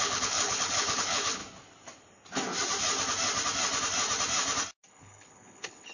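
Proton Wira car engine being cranked by the starter motor in three attempts with short pauses between, a steady pulsing churn that does not settle into an idle: the freshly rebuilt engine is hard to start, which the mechanic later traces to an over-loose intake valve on cylinder no. 2 losing compression.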